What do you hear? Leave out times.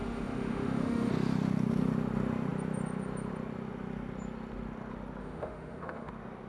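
Road traffic passing close by.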